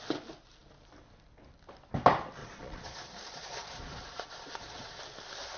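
Workbench handling sounds: cardboard being moved about, a sharp knock about two seconds in, then a faint steady hiss.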